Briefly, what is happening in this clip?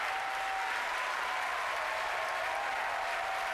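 Crowd applauding steadily, with a few voices calling out.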